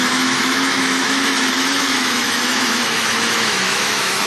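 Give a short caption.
Pro stock pulling tractor's diesel engine running flat out under the load of the sled.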